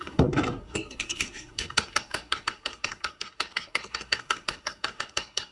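Metal fork whisking an egg-and-milk wash in a ceramic bowl, tapping against the bowl in a quick steady rhythm of about six or seven clicks a second. A low thump comes about half a second in, just before the whisking starts.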